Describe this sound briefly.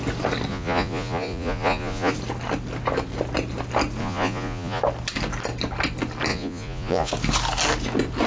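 Close-up eating sounds of crispy fried coconut shrimp and onion rings dipped in cheese sauce: bites and chewing with irregular crunching throughout.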